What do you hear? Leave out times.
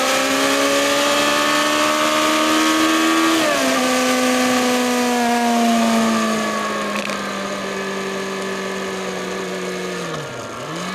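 Yamaha FZ6 Fazer S2's inline-four engine pulling hard under acceleration, heard from on board with wind rush. Its note climbs steadily.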